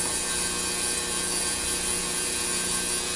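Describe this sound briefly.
Steady mains hum, with light clicks and taps from a smartphone being handled on a workbench mat.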